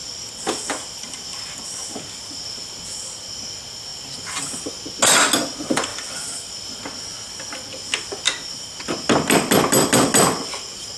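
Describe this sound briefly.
Metal knocks and clinks from a bench vise, sockets and a wiper arm being handled while a plastic bushing is pressed into the arm.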